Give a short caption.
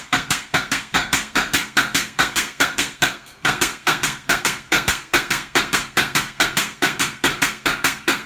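Two hand hammers taking turns striking a steel gyuto knife blade on an anvil, a quick, even run of ringing metal-on-metal blows.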